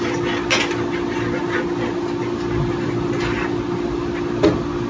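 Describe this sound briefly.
Ski's steel edges being scraped by hand with an edge scraper: faint rasping strokes along the ski.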